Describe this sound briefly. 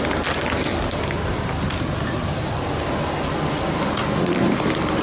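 Scattered light clicks and rustles from a phone being handled and moved around, over a steady background hum.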